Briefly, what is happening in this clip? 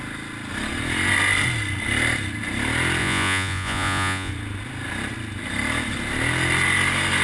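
ATV (quad) engine running under way, revving up and easing off in repeated surges as it is ridden over rough trail, heard from on the machine.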